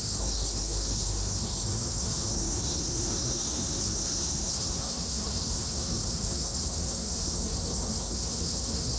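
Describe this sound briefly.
Steady outdoor ambience: a continuous high-pitched insect drone over a low rumble of wind on the microphone.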